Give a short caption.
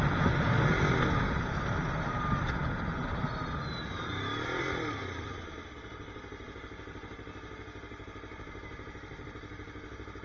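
Yamaha YZF-R3 parallel-twin engine with wind rush as the motorcycle slows from speed.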